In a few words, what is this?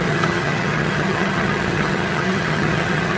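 hum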